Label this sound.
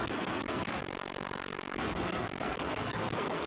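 river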